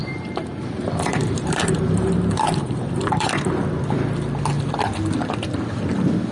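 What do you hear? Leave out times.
German Shepherd chewing and crunching raw chicken legs, the bones cracking in sharp snaps.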